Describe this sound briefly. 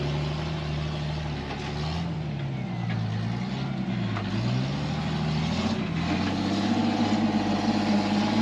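Rock-crawling buggy's engine revving up and down as it climbs a steep rock crack. The pitch swings repeatedly.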